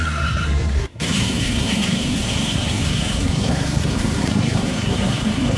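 Construction-site machinery running steadily, with one beep of a vehicle's reversing alarm near the start. The sound drops out for an instant about a second in, then a steady engine hum carries on.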